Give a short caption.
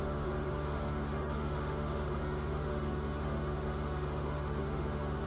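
Diamond DA40's piston engine and propeller running steadily in flight, heard inside the cockpit as a constant drone with no change in pitch.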